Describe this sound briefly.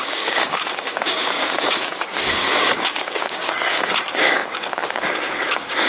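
Footsteps scuffing on a sandy dirt track at a steady walking pace, with light rustle from clothing and the handheld camera.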